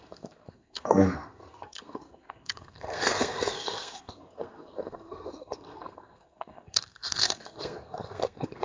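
Close-miked chewing and crunching of a mouthful of food, with many small wet clicks and crackles and two louder crunchy stretches near the middle and about three quarters of the way in. A brief voiced hum comes about half a second in.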